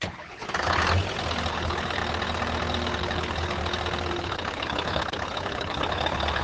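An engine starting with a sudden burst, then running steadily with a low hum that slowly grows louder.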